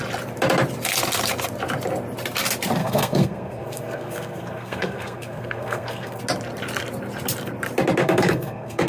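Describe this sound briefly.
Saucepan cooking sounds.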